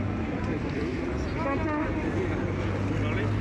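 Voices of people talking in the background, a phrase about one and a half seconds in and another near the end, over a steady low hum.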